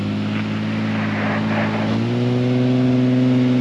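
Honda Ridgeline's V6 engine pulling at low speed under load while crawling over rough ground, the revs stepping up a little about two seconds in and then holding steady.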